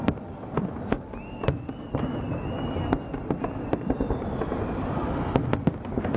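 Aerial fireworks shells bursting in a large display: a string of sharp bangs at uneven intervals, with a high wavering whistle from about a second in to about four seconds.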